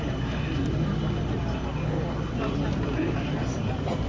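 Indistinct voices and crowd murmur over a steady low hum.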